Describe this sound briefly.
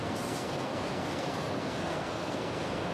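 Freight train of autorack cars rolling past, a steady loud rumble of steel wheels on rail with clickety-clack, unbroken throughout.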